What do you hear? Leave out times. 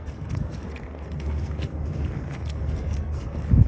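Footsteps of a person and a dog walking on a concrete sidewalk, an irregular run of soft low steps and scuffs.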